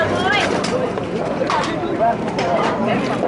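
Spectators talking over one another at a baseball game. Near the end comes a sharp smack as a pitched baseball hits the catcher's leather mitt.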